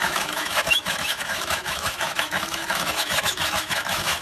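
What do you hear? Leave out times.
Wire brush scrubbed rapidly back and forth across a car body panel coated in liquid spray wrap (peelable paint), a harsh scratching rasp of many quick strokes. It is a scratch and durability test of the coating.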